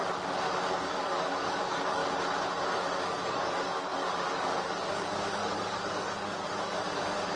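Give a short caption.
Twin Garrett TPE331 turboprop engines of a CalFire S-2T Tracker air tanker running steadily while taxiing, heard inside the cockpit as a loud, even drone made of many tones.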